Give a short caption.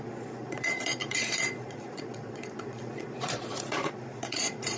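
Rusty metal frame strips of an old doctor's bag clinking against a glass baking dish as they are laid into it. The clinks come in a few short clusters, the loudest with a brief ring.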